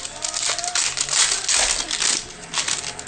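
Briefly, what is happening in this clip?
Foil wrapper of a Panini Prizm trading-card pack being torn open and crumpled by hand.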